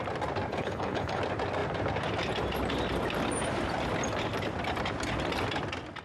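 A T-34-85 tank driving: its V-2 V12 diesel engine rumbling low under a dense, rapid clatter of steel track links.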